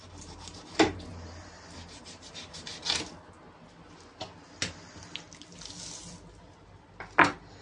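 Knife cutting and scraping a raw salmon on a cutting board: wet rubbing and squishing, with a few sharp knocks, the loudest about half a second in and near the end.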